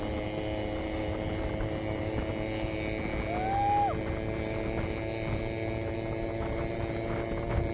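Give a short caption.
Motorcycle engines running steadily at cruising speed while riding in a group.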